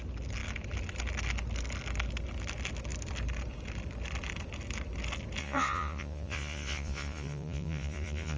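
Clear plastic bag crinkling as it is handled and picked open, over a steady low rumble of a car interior. A brief sliding squeak about five seconds in.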